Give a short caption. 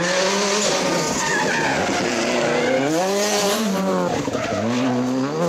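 World Rally Car turbocharged 1.6-litre four-cylinder engines at full rally pace, the revs repeatedly climbing and dropping sharply through gear changes and braking for corners, with tyres skidding as the cars slide through the bends.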